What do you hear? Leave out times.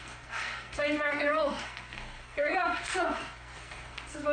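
Indistinct voice in five short bursts of a word or two each, with pauses between them.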